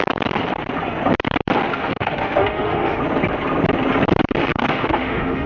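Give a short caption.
Steady tyre and road noise of a vehicle on a wet road, heard from inside the cabin.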